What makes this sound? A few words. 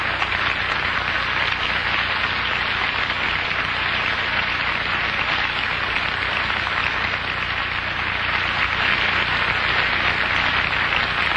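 audience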